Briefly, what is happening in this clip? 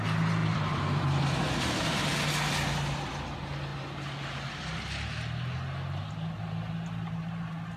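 A motor vehicle passing.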